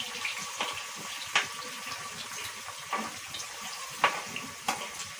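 Chopped tomatoes sizzling as they fry in a pan, with a few short clicks of a spoon stirring against the pan.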